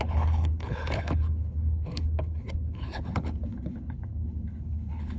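Scraping and rubbing with scattered clicks, over a steady low hum: hands rocking the fan and water-pump pulley of a Range Rover L405 5.0 supercharged V8 to show play in the water pump, a worn pump that is weeping coolant.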